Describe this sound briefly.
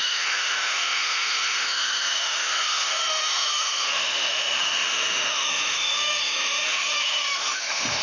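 Corded circular saw cutting through a sheet of OSB, the motor giving a steady high-pitched whine under load through one long cut.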